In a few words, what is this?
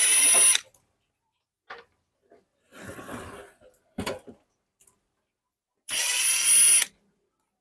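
cordless driver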